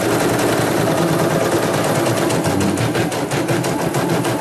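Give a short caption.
CNY E900 computerized embroidery machine stitching a design, its needle running in a fast, steady rhythm as the hoop moves: a test run after the upper thread tension has been set.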